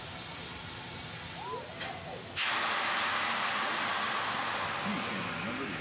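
A loud, steady hiss of rushing air starts abruptly about two seconds in, from the drop tower ride's compressed-air system, while its ride vehicle holds at the top of the tower. People's voices are heard briefly before it and again near the end.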